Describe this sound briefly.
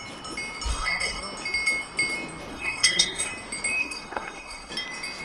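Bells on grazing cattle clanking irregularly, several bells of different pitch ringing and overlapping.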